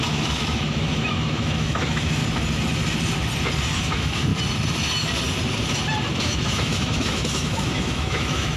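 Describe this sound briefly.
Indonesian KA Brantas passenger train's coaches rolling past at close range: a loud, steady rumble of steel wheels on rail, with scattered clacks as the wheels cross rail joints.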